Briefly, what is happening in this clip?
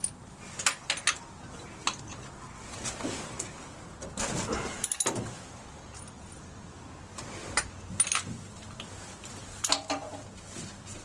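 Irregular metallic clicks and clinks of a ratchet and spark-plug socket loosening spark plugs, with small clusters of quick clicks now and then.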